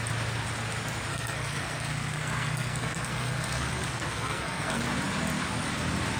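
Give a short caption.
Steady light drizzle falling on roofs and surfaces, an even hiss of rain.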